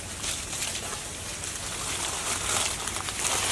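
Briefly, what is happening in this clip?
Outdoor ambience.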